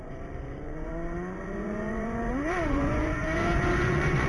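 Sportbike engine accelerating hard, its pitch climbing steadily and getting louder, with a quick gear change about two and a half seconds in. A low rush of wind runs underneath.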